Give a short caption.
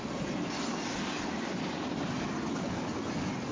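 Double-stack container freight train rolling past: a steady rumble and clatter of wagon wheels on the rails.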